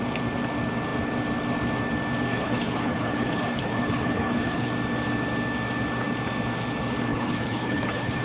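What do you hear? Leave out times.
Loose-fill cellulose insulation blowing out of an insulation blower's corrugated hose: a steady rush of air and fiber with a constant high-pitched tone running through it.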